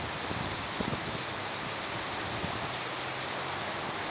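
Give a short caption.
Heavy rain falling in a steady, even hiss.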